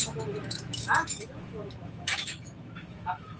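A few light clicks and small rattles as wires and relay terminal pins are handled and pushed into a scooter's wiring harness, over a steady low hum.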